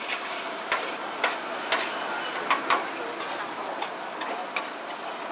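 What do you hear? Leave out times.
Char kuey teow noodles sizzling in a large wok, with a metal spatula clanking and scraping against the wok as they are stir-fried.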